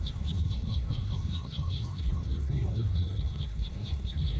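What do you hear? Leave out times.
Forest ambience.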